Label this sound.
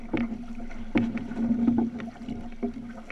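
canoe paddle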